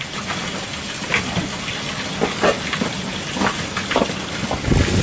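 Scattered light clicks and taps over a faint steady hiss, with a low rumble coming in near the end.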